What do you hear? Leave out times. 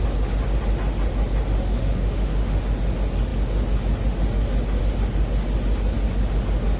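Strong wind buffeting the microphone on the open deck of a container ship at sea: a loud, steady rush with a fast flutter and heavy low rumble.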